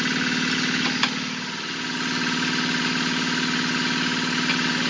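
Diesel engine of a well-drilling rig running steadily. About one and a half seconds in, its speed and level dip briefly under load, then recover.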